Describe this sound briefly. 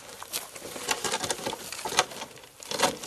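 Indistinct talk among a few people, with irregular crackling and rustling.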